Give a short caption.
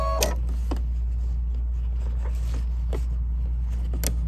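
Sewing machine stitching a seam in short runs, speeding up during the longest run, with sharp clicks between runs.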